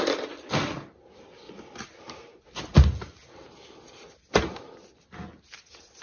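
Hand handling of small oil-burner parts and a plastic parts case: a few sharp knocks and clicks, the loudest about two and a half seconds in, with light rustling and scraping between them.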